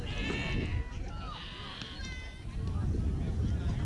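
High-pitched children's voices shouting several drawn-out cheers or calls, one after another, over wind rumble on the microphone.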